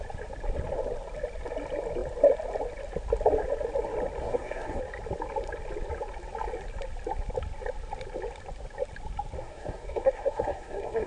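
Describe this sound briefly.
Muffled, steady water noise picked up by a camera held underwater.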